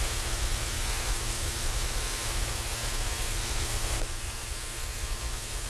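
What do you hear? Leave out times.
Loud, steady static hiss over a low electrical hum on the audio feed.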